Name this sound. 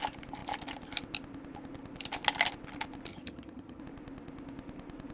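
clicks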